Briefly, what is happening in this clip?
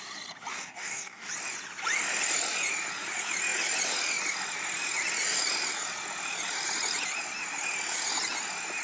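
Traxxas Bandit electric RC buggy's motor and drivetrain whining at high pitch as it slides and spins in circles on loose dirt.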